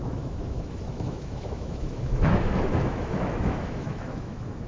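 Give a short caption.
Thunderstorm: heavy rain with a low, continuous rumble of thunder.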